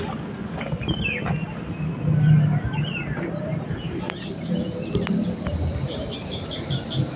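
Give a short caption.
Insects shrilling in a steady high continuous chorus, with scattered short bird chirps.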